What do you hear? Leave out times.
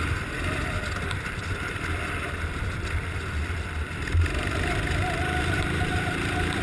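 Go-kart engine heard from an onboard camera, its pitch rising and falling in long sweeps as the throttle opens and closes through the corners, under a steady hiss.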